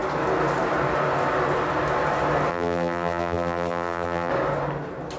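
Water running from an instant electric water heater tap and splashing steadily into a stainless steel sink, dipping briefly near the end.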